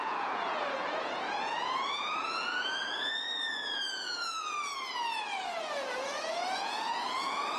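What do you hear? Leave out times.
A steady hiss of road traffic grows slowly louder.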